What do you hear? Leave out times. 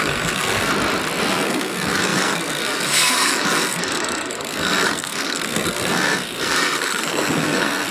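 Daiwa Saltiga Expedition 5500H spinning reel working under heavy load while a hooked bluefin tuna is fought: a steady mechanical clicking and whirring of the reel's gears and drag, rising and falling in strength.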